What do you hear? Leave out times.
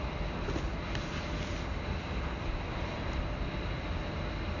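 Factory machinery running.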